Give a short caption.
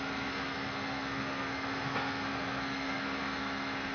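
Steady room noise: an even hiss with a constant low hum, and no distinct events.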